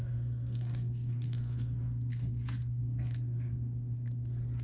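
Scattered scratchy rustles and small clicks of heat-resistant tape being peeled off a metal pendant by a gloved hand, over a steady low electrical hum.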